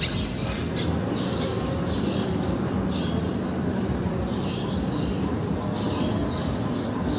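Eurasian tree sparrows chirping, short chirps repeated about twice a second, over a steady low rumble of background noise.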